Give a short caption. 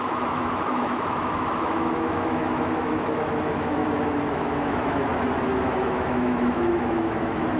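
Montreal metro Azur (MPM-10) rubber-tyred train running at speed, heard from inside the car as a steady loud rumble with a steady hum.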